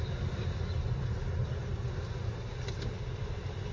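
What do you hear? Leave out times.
Low, steady road and engine rumble heard inside a moving car's cabin. It slowly fades as the car slows.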